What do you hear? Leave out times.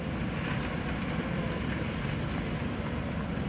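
Heavy diesel engines of a Shantui bulldozer and a dump truck running.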